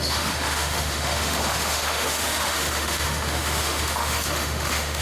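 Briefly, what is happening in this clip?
Link-Belt 160 tracked excavator's diesel engine running steadily under load while its arm tears into a wood-frame house, with irregular cracking, splintering and crashing of timber and debris and a few brief high squeals.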